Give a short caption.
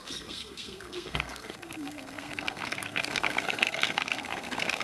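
Birds chirping and calling.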